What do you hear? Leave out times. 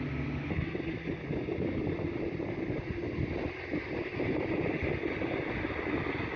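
Aircraft engines running at an airport: a steady low drone with a higher whine.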